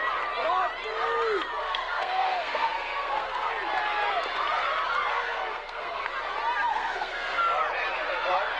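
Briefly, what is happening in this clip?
Football crowd in the stands, many voices shouting and calling out over one another.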